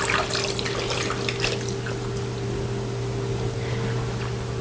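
Chicken stock trickling and dripping from a glass jug into a slow cooker of lamb knuckles as the pour tails off, faint and mostly in the first couple of seconds, over a low steady hum.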